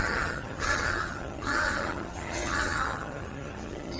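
A bird calling four times in a row, each call about half a second long and a little under a second apart.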